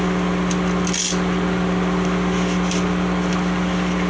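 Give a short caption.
A steady machine hum with a few even tones, like a fan or motor running.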